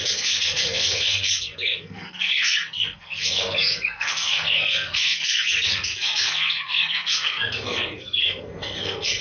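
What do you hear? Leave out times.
A flock of budgerigars chattering and chirping continuously in a dense, fast warble, with wing flutters as birds fly between perches and the seed dish.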